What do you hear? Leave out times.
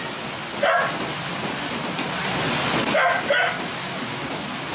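Dogs barking in scattered clusters of short barks over the steady hiss of rain.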